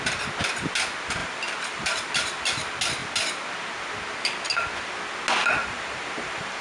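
Spatula and bowl clinking against a stainless steel mixing bowl: a quick run of light, briefly ringing taps, a few more after a short pause, then two louder knocks near the end.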